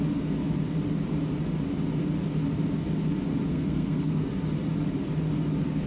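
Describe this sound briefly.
Room ventilation running with a steady low hum that does not change.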